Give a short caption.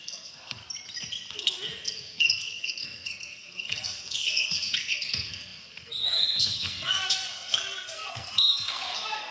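Indoor basketball game in a gym: the ball bouncing on the court and sneakers squeaking a few times, over indistinct players' and spectators' voices echoing in the large hall.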